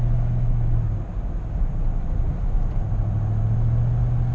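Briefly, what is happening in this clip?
Car engine and road noise while driving.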